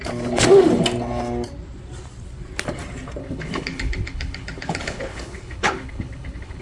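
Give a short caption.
Brother SM2700 sewing machine sewing at speed: a steady motor whine with a rapid even clatter of the needle.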